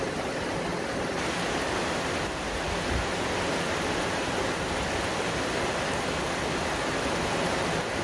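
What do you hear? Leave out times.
Heavy rain pouring onto forest trees, with wind: a steady rushing hiss with irregular low rumbles of wind.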